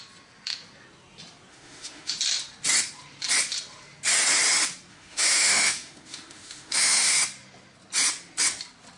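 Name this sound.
spray can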